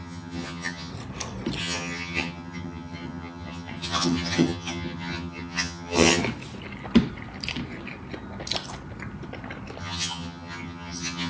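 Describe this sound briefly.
Close-up eating sounds of a person eating bulalo, a Filipino beef shank soup: irregular chewing and wet mouth sounds with sharp clicks and smacks scattered throughout.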